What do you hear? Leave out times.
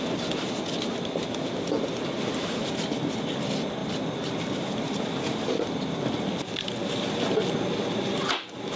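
Kitchen clatter of a knife, cutting board and dishes as fruit is cut and handled, with a steady background hum.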